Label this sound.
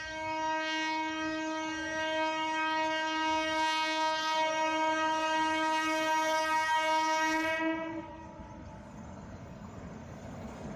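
train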